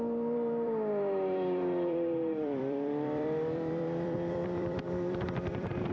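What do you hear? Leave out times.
Suzuki GSX-S750 inline-four engine running while riding.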